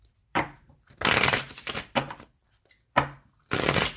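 A deck of tarot cards being shuffled by hand in several short bursts, with brief pauses between them.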